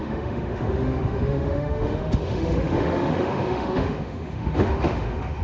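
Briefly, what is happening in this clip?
Hiroden streetcar running past on street track: a whine that rises in pitch as it gathers speed.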